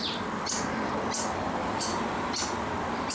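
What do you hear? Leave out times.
Birds chirping.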